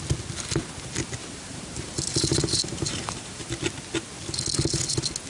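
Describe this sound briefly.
Hamster gnawing at the wooden sticks of a chew toy, trying to get at a peanut inside: about five short bursts of rapid scraping clicks with pauses between, and scattered single clicks in the gaps.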